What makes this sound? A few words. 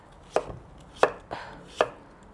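knife chopping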